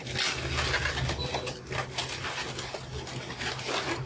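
Inflated latex twisting balloons rubbing and squeaking against each other and against the hands as they are bent and twisted into loops, in a string of short, irregular squeaks and scrapes.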